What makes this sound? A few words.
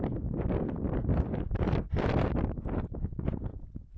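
wind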